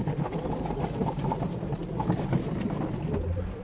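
Large steel fuel tank being moved across a concrete floor, a continuous rumbling scrape with scattered small knocks.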